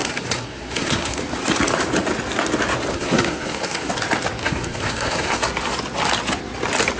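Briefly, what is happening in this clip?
Aluminium foil crinkling and crackling as gloved hands fold and crimp it around racks of sauced ribs, in an irregular run of sharp crackles.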